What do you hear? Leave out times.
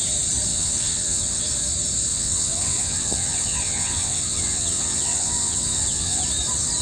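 Morning ambience of insects and birds: a steady high insect drone with many short bird chirps and calls scattered through it, over a low steady rumble.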